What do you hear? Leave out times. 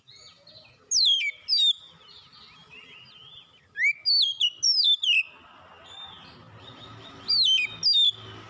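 Oriental magpie-robin singing in loud bursts of rich whistled phrases, with quick notes sliding down in pitch, about eight bursts with short pauses between.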